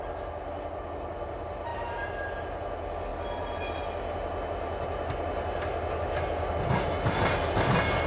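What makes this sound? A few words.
freight train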